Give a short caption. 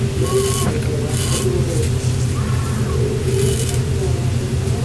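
Double-edge safety razor scraping through lathered stubble in many short, irregular strokes, faint, over a low steady hum.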